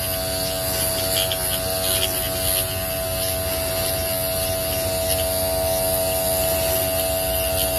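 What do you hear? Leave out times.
Dr. Pen M8 electric microneedling pen running with a steady electric hum, its 12-pin needle cartridge worked over the skin of the cheek, with a few faint ticks as it moves.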